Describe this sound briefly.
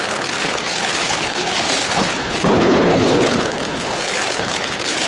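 Street fireworks going off: rockets climbing and ground fountains spraying sparks make a continuous dense hiss and crackle.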